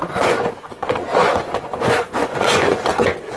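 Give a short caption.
A cardboard toy box and its plastic insert being handled and opened: irregular clicks, taps and short scrapes of cardboard and plastic.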